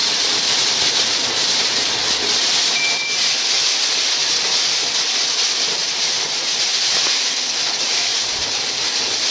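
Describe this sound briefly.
Homemade corn sheller driven by an angle grinder, running and shelling.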